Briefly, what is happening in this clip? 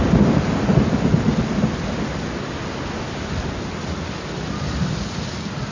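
Thunderstorm.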